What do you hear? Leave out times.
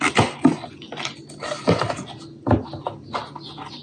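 Scissors cutting through a paperboard juice carton: a quick run of sharp snips and crunches.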